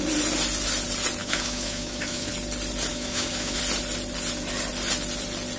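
Thin plastic bag rustling and crinkling softly as its handles are pulled and tied into a knot.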